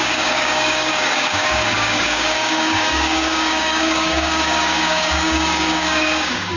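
Countertop blender running steadily at speed, puréeing cooked butternut squash soup. It is switched off about six and a half seconds in and quickly winds down.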